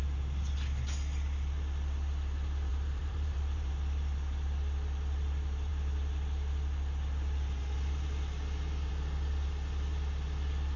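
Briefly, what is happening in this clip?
Diesel engine of a heavy 50-ton rotator tow truck running steadily as a deep, even hum.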